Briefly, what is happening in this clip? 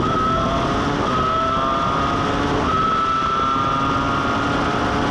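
Ferrari F2004's 3.0-litre V10 Formula 1 engine at full throttle, heard onboard.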